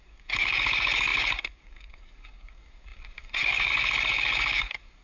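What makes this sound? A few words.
airsoft gun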